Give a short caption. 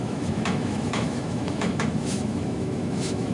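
Scattered light clicks and taps over a steady room hum, about seven in all.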